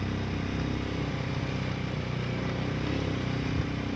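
Motorcycle engine running steadily under way, carrying two riders on a rough dirt road, heard from the pillion seat.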